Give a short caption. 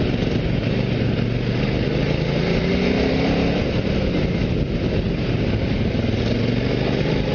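Motorcycle engine running while riding on a dirt trail, its pitch rising and falling again and again as the throttle opens and closes, over a steady rushing noise.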